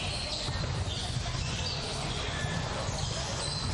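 Loud, steady hall noise: a deep rumble with indistinct voices and short high whines scattered through it.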